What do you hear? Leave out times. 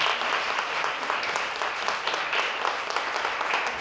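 A crowd of guests applauding.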